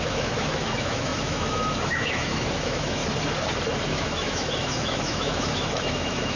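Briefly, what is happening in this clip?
Chicken adobo sizzling and simmering steadily in a nonstick frying pan while liquid seasonings are poured in, with four sharp knocks against the pan and a few short high chirps.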